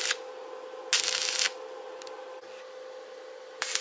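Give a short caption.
Stick welder striking an arc on rusty steel pipe to tack a bar in place.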